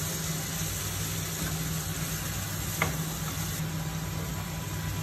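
Fish curry with freshly added coconut milk simmering and sizzling softly in a frying pan on a gas burner, as a steady hiss over a low hum, with one light click about two and a half seconds in.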